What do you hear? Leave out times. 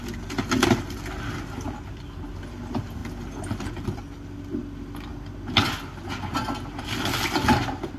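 Mini excavator's engine running steadily while its bucket and thumb tear into demolition debris.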